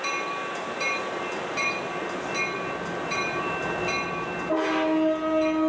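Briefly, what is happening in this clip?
Amtrak Pacific Surfliner train rolling slowly past on its bilevel cars, with steady wheel-and-rail noise.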